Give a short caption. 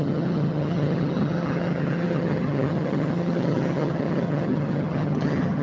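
Motorcycle on the move in traffic: a steady mix of engine and road noise with wind on the microphone.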